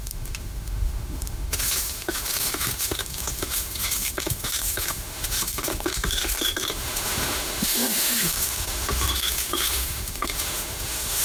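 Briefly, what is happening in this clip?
Embers being scraped off a Dutch oven lid in a campfire.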